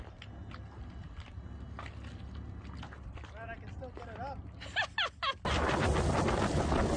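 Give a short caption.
Loud wind rushing and buffeting over the microphone aboard a small boat underway.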